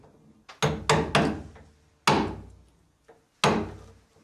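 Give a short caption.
Carpenter's hammer striking a chisel driven into a wooden boat timber.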